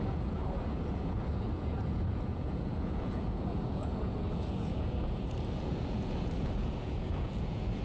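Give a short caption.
Cabin noise of an Airbus A320 rolling down the runway after touchdown: a steady, loud rumble of engines, airflow and wheels heard through the cabin window.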